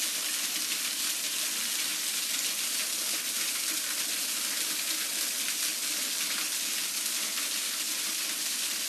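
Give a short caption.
Small mountain waterfall splashing down over rocks.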